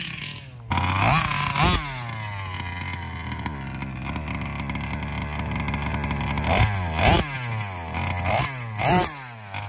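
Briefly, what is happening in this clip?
Meyer-ported 32cc two-stroke engine of a Rovan 1/5-scale RC buggy, fitted with a Taylor RC side pipe and a Roostertail 990 carburetor, revving up and dropping back again and again as the buggy is driven in bursts.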